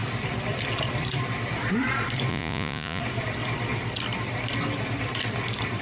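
Fingers tearing meat off roasted chicken bones, with small wet clicks and crackles scattered through. A brief rising tone stands out about two seconds in, over a steady low hum.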